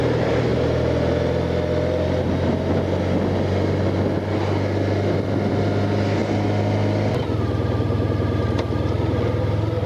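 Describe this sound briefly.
Honda Crosstourer's V4 engine running under way, with wind and road noise over it.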